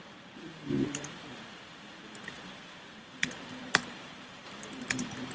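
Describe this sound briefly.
Sparse keystrokes on a computer keyboard: a handful of separate, irregular clicks while a line of code is typed.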